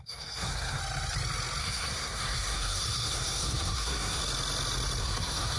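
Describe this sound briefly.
Cordless drill-driver driving a long wood screw up through a plywood plate.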